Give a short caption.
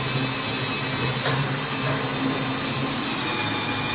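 Electric motor and gear train of a Meccano model crawler tractor running steadily in third gear, a low even hum.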